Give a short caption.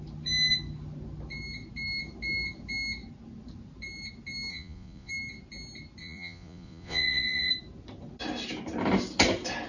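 Scattered clicks and knocks as an old ceiling light fixture is taken down.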